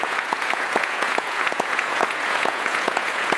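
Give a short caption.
Large audience applauding steadily, a dense, even patter of many hands clapping.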